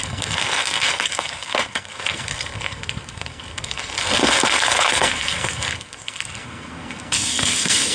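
A car tyre rolling slowly over a cardboard box of Oreo cookies, the box and biscuits crackling and crunching, loudest about four to five seconds in. Near the end the tyre crushes a second item that squirts out liquid, with a hissing spray and a few crackles.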